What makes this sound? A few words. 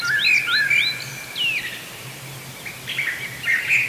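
songbird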